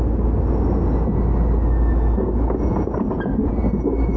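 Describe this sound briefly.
Shizuoka Railway 1000 series resistance-control electric train running on the rails, its motor and gear whine falling steadily in pitch as the train slows.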